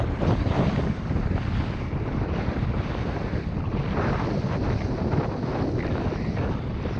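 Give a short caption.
Wind rushing over the microphone, with skis hissing and scraping over snow on a downhill run.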